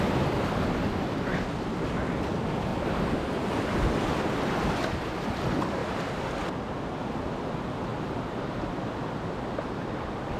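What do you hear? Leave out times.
Whitewater rapids rushing around a kayak in a loud, steady roar of moving water.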